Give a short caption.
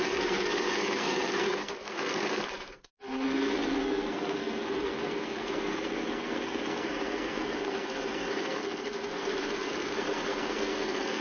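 A small electric domestic sewing machine runs, stitching cotton sheet fabric.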